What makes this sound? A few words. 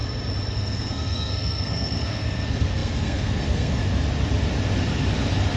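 freight train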